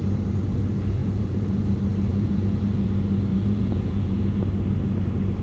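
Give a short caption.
Steady rumble and hum inside a moving KA Maharani economy premium passenger coach.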